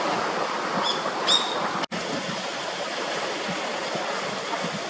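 A common kingfisher giving two short, high, sharp call notes about half a second apart, about half a second in, the second louder. A steady rushing background hiss runs under it, briefly cutting out about one and a half seconds in.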